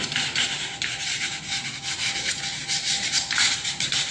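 Chalk writing on a blackboard: a run of short scratching strokes as words are written.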